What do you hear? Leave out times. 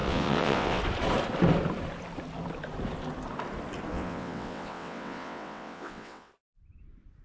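Water sloshing against a plastic sit-on-top kayak in shallow water.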